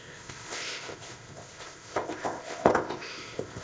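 Room tone with a steady low hum and several light knocks and rustles of handling or movement. The sharpest knock comes nearly three seconds in.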